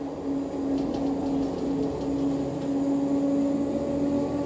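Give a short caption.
Cabin sound of a 2014 NovaBus LFS hybrid bus under way: a steady whine from its Allison EP40 hybrid drive over the Cummins ISL9 diesel's rumble, the pitch slowly falling and rising again as the bus changes speed.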